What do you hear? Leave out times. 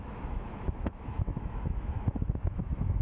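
Road and traffic noise from a car moving along a highway.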